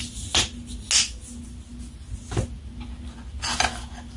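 Small hard objects clicking and tapping against each other as items are handled and sorted by hand: a few scattered sharp clicks, the loudest about a second and a second in.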